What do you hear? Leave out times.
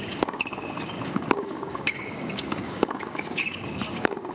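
Tennis rally on a hard court: a serve.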